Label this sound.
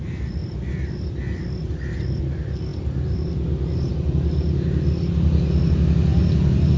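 insect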